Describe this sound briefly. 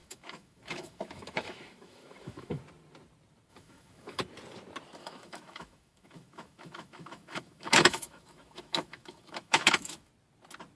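Irregular clicks, knocks and rattles of a camera phone being handled and moved around inside a Jeep's cab, with short jangly bursts.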